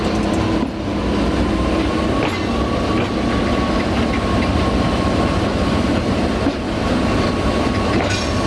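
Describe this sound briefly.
Diesel-hydraulic shunting locomotive (CFR LDH class) running steadily as it rolls along the track, its engine a constant drone.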